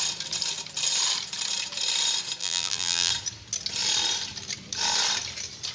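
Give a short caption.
Manual chain hoist being hand-pulled to lift an engine.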